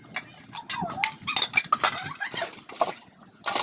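Stainless steel dishes and cups clinking and clattering against each other as they are handled, rinsed and stacked. Short wavering animal calls sound in the background.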